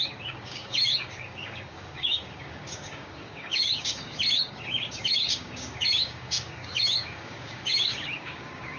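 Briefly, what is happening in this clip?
Caged budgerigars chirping and chattering.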